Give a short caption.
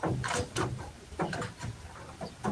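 Great tit pecking at bread crumbs in a small feeder tray: irregular soft taps and clicks of beak and claws on the bread and tray.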